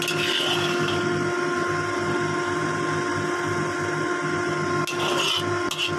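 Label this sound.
spatula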